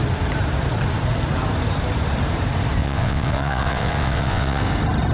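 Outdoor ambience: a steady low rumble with faint voices, and a short rising call about three and a half seconds in.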